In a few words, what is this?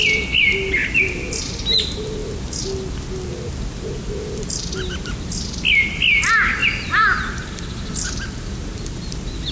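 bird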